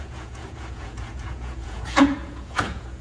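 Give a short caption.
Steel hinge rod being twisted and worked through the hinge of a leaf-vacuum trailer's lid, giving a run of faint clicks and rubbing.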